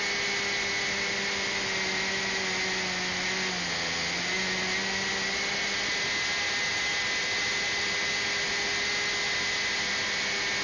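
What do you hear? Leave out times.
Model airplane's motor and propeller running steadily in flight, heard from a camera on the wing with air rushing past.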